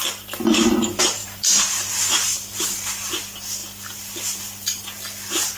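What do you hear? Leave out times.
A person chewing and biting a mouthful of stir-fried instant noodles with vegetables close to the microphone.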